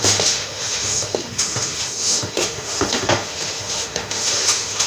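Spatula scraping and knocking against a stainless-steel mixing bowl while folding flour into orange-cake batter by hand, in irregular strokes with a few sharper clicks.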